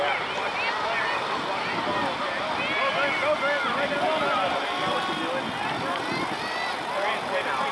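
Overlapping, indistinct voices of young players and people on the sideline, calling and chattering across the field, with no clear words.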